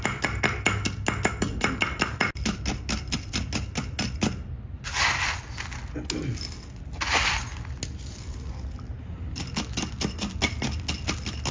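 Aggregate-testing machine striking a sample of gravel with rapid, even metallic knocks, about four a second, to crush it for a strength test. The knocking stops for a couple of seconds twice, with short noisy bursts in the gaps.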